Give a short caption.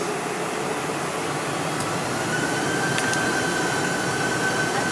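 Boeing 747-400's GE turbofan engines heard from inside the cabin, spooling up for takeoff.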